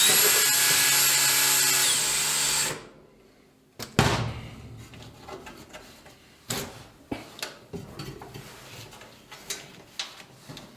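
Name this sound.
cordless drill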